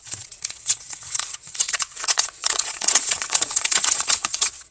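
Packaging crinkling and tearing as a knife parcel is unwrapped by hand. It makes quick, irregular crackles that grow denser in the second half and stop just before the end.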